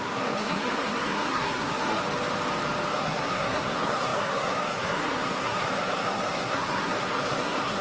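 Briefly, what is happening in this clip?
30-ton-per-day millet milling line running: loud, steady machine noise from its motors and processing machines, with several steady hums.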